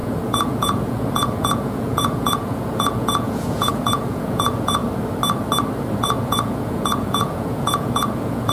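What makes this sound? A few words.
laptop beeper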